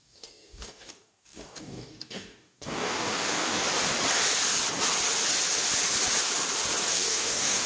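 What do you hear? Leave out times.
A few faint knocks.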